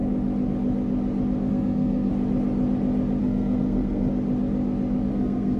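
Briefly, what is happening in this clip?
A steady machine hum at one low, fixed pitch that does not change.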